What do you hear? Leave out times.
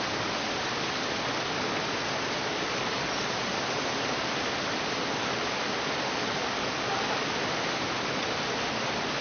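Small waterfall pouring over rock ledges into a pool: a steady, even rush of falling water.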